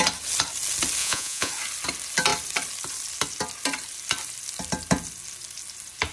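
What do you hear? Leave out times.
Chopped garlic frying in hot oil in a stainless steel pan: a continuous sizzle with frequent sharp clicks and scrapes from a utensil stirring against the pan.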